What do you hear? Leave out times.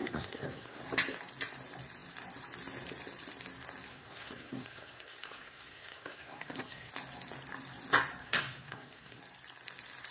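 Four eggs frying in a non-stick pan on medium heat, sizzling steadily with sharp pops and crackles scattered throughout.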